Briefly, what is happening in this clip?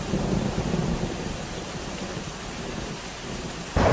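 Steady rain with four claps of thunder that each roll away slowly.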